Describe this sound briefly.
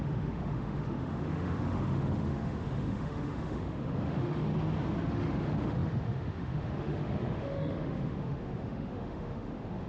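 Busy road traffic.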